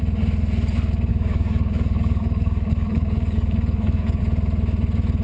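Polaris RZR 800 side-by-side's twin-cylinder four-stroke engine running steadily under load while driving, heard from inside the cockpit.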